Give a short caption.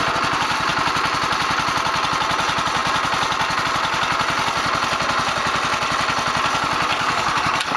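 Harbor Freight Predator 212cc single-cylinder engine idling while belt-driving a converted RV2 air-conditioning compressor that pumps air into a small tank. It runs steadily.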